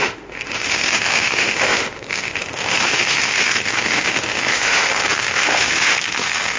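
Clear plastic wrapping crinkling as it is handled, in a dense run of crackles that grows louder about two and a half seconds in and dies away near the end.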